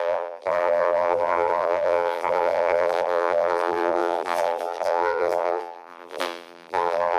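Many shelter dogs barking and howling together in a continuous din. The din drops off briefly about five and a half seconds in, then starts up again, with a few sharp clicks over it.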